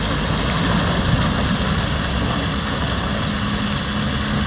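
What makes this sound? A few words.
truck engine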